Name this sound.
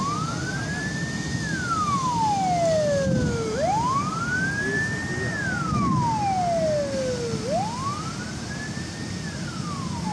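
siren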